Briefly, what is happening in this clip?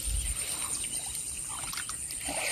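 Shallow muddy water sloshing and splashing as a collapsible net fish trap is pushed down and settled into a puddle by hand.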